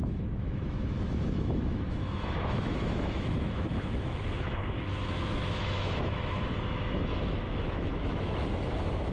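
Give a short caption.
Steady rush of wind on the microphone over the drone of a motorbike engine and tyres at cruising speed, with no change in pace.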